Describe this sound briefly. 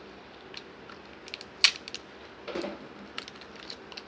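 Small plastic clicks and taps from fingers working the frame of an opened smartphone, with a brief crinkle of clear plastic film, over a steady faint hum.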